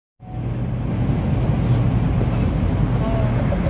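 Steady low rumble of ship's machinery running, with a constant low hum, starting abruptly about half a second in.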